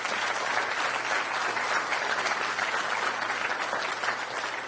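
Audience applauding at the close of a talk, many hands clapping steadily.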